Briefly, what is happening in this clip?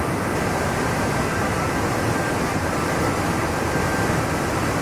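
River water in high spring flow pouring over a wide, low weir: a loud, steady rush of falling and churning water.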